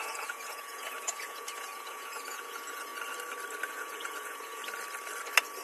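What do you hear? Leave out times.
Dishes being washed by hand at a kitchen sink: scattered short clinks and knocks of dishes and utensils over a faint steady hum.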